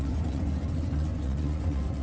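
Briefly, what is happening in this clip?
Classic Chevrolet Chevelle's engine running at low speed as the car creeps past, a steady low exhaust note.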